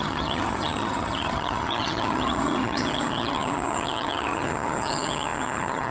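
Songbirds chirping in a dawn chorus, many short overlapping chirps, over a steady background hiss of outdoor air.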